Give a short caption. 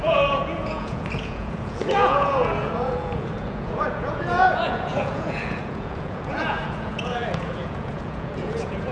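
Six-a-side football on a hard court: players' voices calling out now and then, with the sharp knocks of the ball being kicked and bouncing on the hard surface, over a steady low hum.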